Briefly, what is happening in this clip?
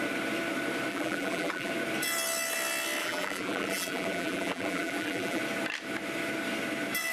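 Light metal clinks and knocks of a blade being fitted and set on a table saw's arbor.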